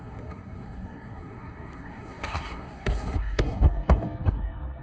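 A softer crackle about two and a half seconds in, then five sharp bangs in about a second and a half, with a low rumble under them.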